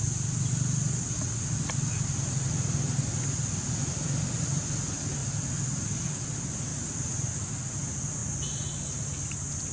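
Steady outdoor background noise: a low rumble with a constant high-pitched hiss over it, and one brief faint high squeak about eight and a half seconds in.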